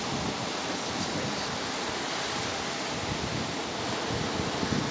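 Lake waves breaking and washing up over a sandy beach: a steady rushing noise. The lake is at flood level, with the water reaching into the beach bar area.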